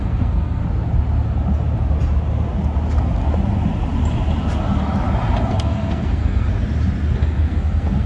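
City street traffic: a steady low rumble of vehicles, with one vehicle swelling up as it passes about halfway through.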